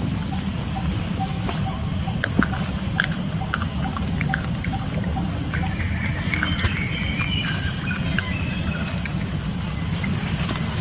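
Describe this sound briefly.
Steady high-pitched drone of insects over outdoor ambience.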